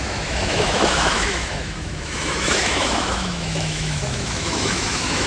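Sea waves washing onto the shore, a rushing sound that swells and fades every couple of seconds. A faint low hum that wavers in pitch runs underneath.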